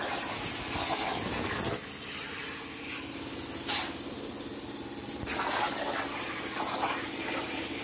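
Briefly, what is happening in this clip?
CNC plasma cutter cutting steel sheet: a steady hiss of the plasma arc and its compressed air over a low steady hum.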